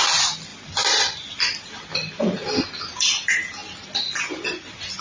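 Close-miked wet eating sounds of fufu and vegetable soup eaten by hand: a string of short mouth smacks and clicks, loudest at the start and again about a second in.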